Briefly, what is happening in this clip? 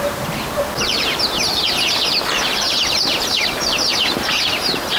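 Small birds chirping.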